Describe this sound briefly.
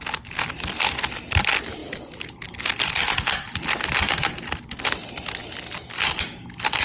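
Plastic 3x3 speed cube's layers being turned by hand.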